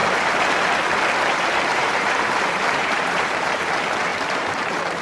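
Tennis crowd applauding after a point, the applause slowly dying down toward the end.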